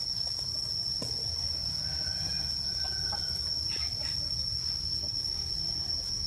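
A cricket trilling steadily on one continuous high note, over a low rumbling background.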